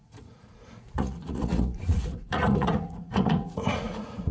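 Irregular clicks, knocks and scraping of hands working plumbing parts under a kitchen sink, fitting a faucet supply hose to the cold-water shutoff valve. The handling starts about half a second in.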